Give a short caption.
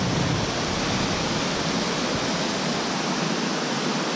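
Fast-flowing river rushing over rocks: a steady, even rush of water.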